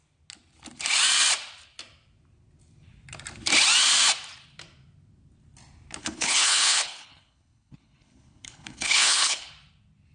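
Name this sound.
power drill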